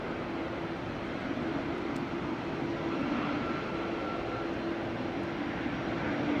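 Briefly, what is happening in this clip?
Jet engines of an arriving Emirates Boeing 777-300ER, its GE90-115B turbofans, making a steady rushing roar with a constant hum underneath.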